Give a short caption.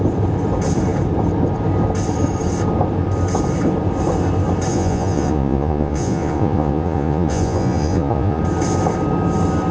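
Inside the cabin of an SJ 3000 (X55) electric train running at speed: a steady rumble of wheels on rail and air rushing past.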